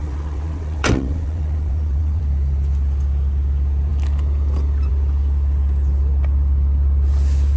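BMW Z4 passenger door shut with a single solid thump about a second in, over a steady low hum. There is a brief rustle near the end.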